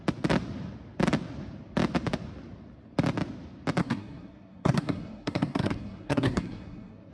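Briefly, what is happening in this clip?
Daytime fireworks display: aerial shells bursting in a rapid series of loud bangs, often two or three in quick succession, each trailing off in an echo. The first bang comes suddenly out of quiet.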